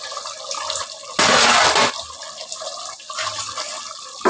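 Aluminium lid slid off a large pot of simmering mutton curry. There is a sudden clatter about one and a half seconds in, and faint bubbling and dripping liquid the rest of the time. Another loud noise starts near the end.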